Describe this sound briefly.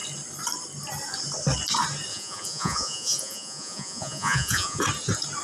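A person eating rice and chicken curry by hand: faint chewing and mouth sounds, with scattered soft clicks and taps as fingers work the food on the plate.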